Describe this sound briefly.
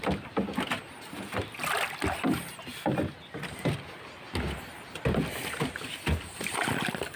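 Irregular knocks against wood and splashes of water, a string of short hits with no steady rhythm, like a small wooden boat being worked on the water.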